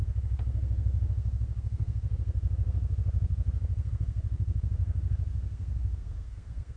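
An engine running with a low, fast, even pulsing, fading away about five and a half seconds in.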